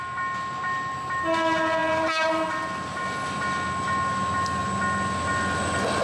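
Diesel passenger train approaching a level crossing while the crossing's warning bell rings steadily. About a second in, the locomotive sounds one horn blast lasting about a second and a half, and then the engine and the rumble of the train grow louder toward the end.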